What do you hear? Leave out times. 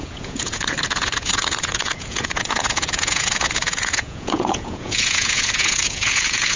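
Toothbrush scrubbing a wet plastic Bluetooth speaker housing: quick, irregular rubbing strokes, with a few splashes of soapy water in a bowl.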